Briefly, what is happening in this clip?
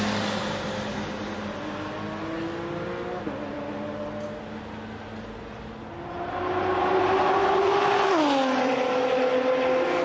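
Nissan R35 GT-R's twin-turbo V6 through an HKS aftermarket exhaust, pulling away and accelerating.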